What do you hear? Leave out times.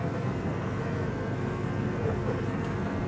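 Steady rumble and hum of a moving train heard from on board.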